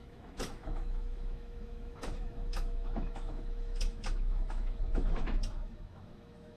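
Interior sound of a MAN Lion's City hybrid city bus: a low rumble with a faint steady hum and about a dozen sharp clicks and rattles. The rumble is quieter at the start and again near the end.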